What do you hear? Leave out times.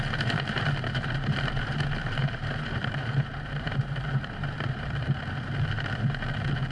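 Steady low drone of a car driving on a wet road, its engine and tyre noise heard from inside, picked up by a GoPro.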